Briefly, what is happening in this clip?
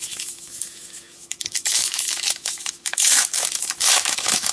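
Wrapper of a pack of 2016 Topps Gypsy Queen baseball cards being torn open and crinkled by hand.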